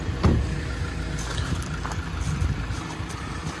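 Ford Transit Custom van's front door being shut, one sharp thud about half a second in, over a steady low background rumble.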